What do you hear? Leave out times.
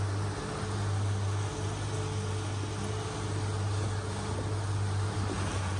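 Speedboat engine running under way with a steady low drone, over the rush of water from the wake.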